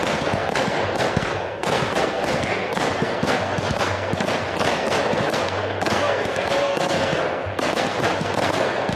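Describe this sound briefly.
Fireworks firing in quick succession from consumer firework cakes.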